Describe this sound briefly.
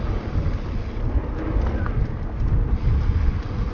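Wind buffeting the microphone of a camera on a moving electric mountain bike, a steady low rumble with tyre noise and short knocks from the bike going over bumps on the trail.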